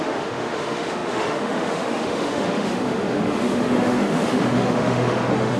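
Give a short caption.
Outboard motors of a large center-console boat running at speed as it passes, a steady engine drone under the rush of its bow wake and the surf.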